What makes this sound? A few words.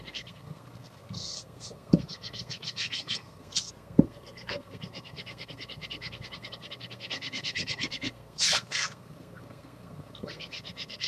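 marker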